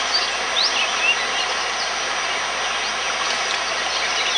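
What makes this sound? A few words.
bird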